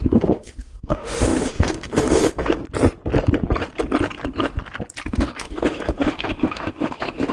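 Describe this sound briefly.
Close-miked chewing of spicy stir-fried octopus: a dense run of small clicks and smacks that drops off briefly a few times.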